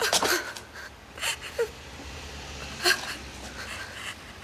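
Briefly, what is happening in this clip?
A woman crying softly with short gasping sobs and breaths, over a low steady rumble.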